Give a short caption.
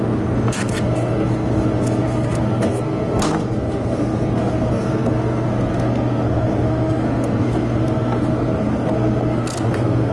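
A steady mechanical hum from nearby running equipment, with a few light metallic clinks from the compressor's mounting bolts and nuts being worked loose by hand.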